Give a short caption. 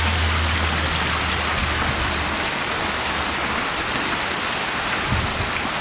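Steady rush of running water from the pond's waterfall.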